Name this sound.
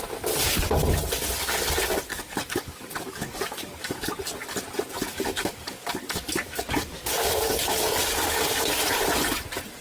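pig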